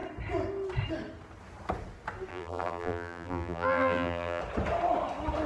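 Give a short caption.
Children's voices and play noises, with occasional knocks and thumps.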